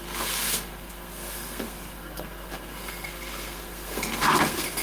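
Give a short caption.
Clunks and knocks as a fermenter of freshly brewed beer is set into a brew fridge and handled in place.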